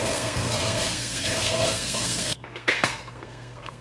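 Kitchen tap running in a steady stream for about two and a half seconds, then shut off abruptly, followed by a couple of light knocks.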